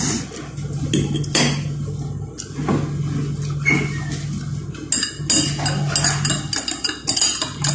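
Tableware clinking as a glass jar is handled: two sharp knocks in the first couple of seconds, then a quick run of clinks over the last three seconds.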